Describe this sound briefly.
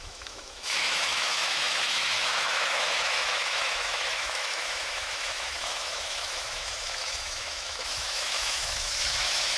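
Leafy greens frying in hot oil in a wok.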